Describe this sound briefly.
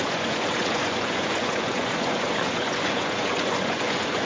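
Inflatable hot tub's air-bubble jets churning the water: a steady, even rush of bubbling, with a faint steady hum underneath.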